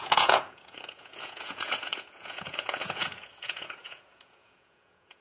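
Clear plastic bag crinkling and rustling as hands rummage in it, with a few small clicks, stopping about four seconds in.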